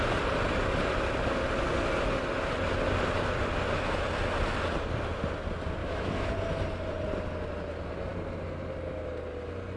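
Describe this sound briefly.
Motorcycle riding at road speed, picked up by a helmet-mounted camera mic: a steady engine drone under wind rush.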